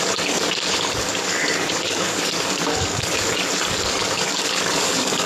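Masala paste of blended onion, garlic, green chilli and tomato frying in oil in a large kadhai over a high flame. It gives a steady sizzle dotted with many small pops and crackles as its water cooks off.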